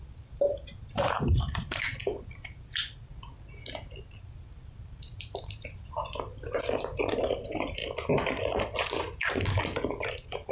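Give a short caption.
A person chewing pizza: wet mouth sounds with clicks and smacks, coming in bouts.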